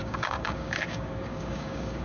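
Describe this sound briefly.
Clear plastic blister pack crackling and clicking as a small LED wedge bulb is pushed out of it and the pack is handled. There are a few short sharp clicks.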